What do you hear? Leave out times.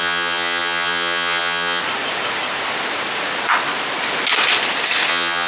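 Mostly quiet handling.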